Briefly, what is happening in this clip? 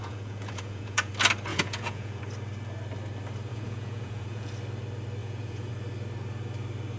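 HP MicroServer N54L running, a steady low hum of its fans and hard drives.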